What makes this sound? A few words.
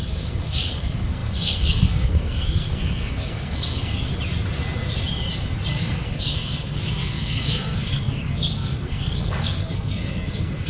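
bird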